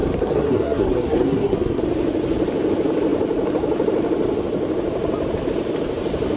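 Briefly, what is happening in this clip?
Steady buzzing drone of a Balinese kite's guangan, the hummer bow strung across the kite's top, vibrating in the wind.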